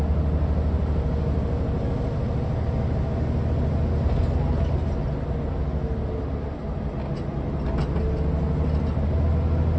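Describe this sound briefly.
Scania N94UD double-decker bus heard from inside the lower deck while in service: the 9-litre five-cylinder diesel runs with a steady low drone that swells and eases as the bus pulls and slows. Occasional knocks and rattles come from the bodywork.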